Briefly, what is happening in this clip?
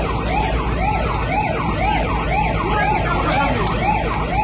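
An emergency vehicle siren on a fast yelp.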